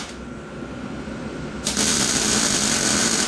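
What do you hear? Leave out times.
Electric arc welder laying tack welds on square steel tubing.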